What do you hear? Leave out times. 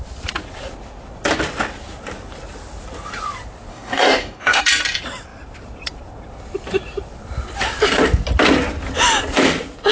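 Knocks, clicks and rattles from a Bosch GTS 635-216 table saw being handled and set in place with its motor off.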